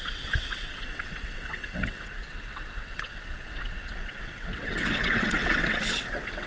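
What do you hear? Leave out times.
Scuba diver breathing through a regulator underwater: a hiss on each inhale and a rush of exhaust bubbles on each exhale, in slow breaths repeating several times.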